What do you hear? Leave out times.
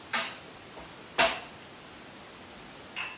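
Metal baking pans clattering against each other on a countertop.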